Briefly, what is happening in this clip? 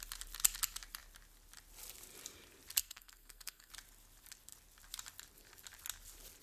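Plastic cling film crinkling and rustling under gloved hands and a tattoo machine, with frequent light clicks and a few sharper taps scattered through.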